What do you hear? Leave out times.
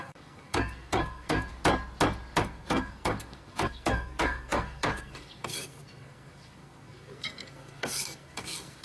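Meat cleaver chopping grilled beef on a wooden cutting board.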